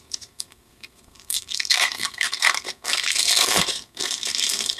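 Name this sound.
food wrapper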